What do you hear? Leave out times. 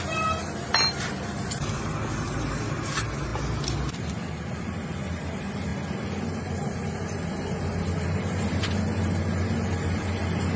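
Engine running steadily in the background.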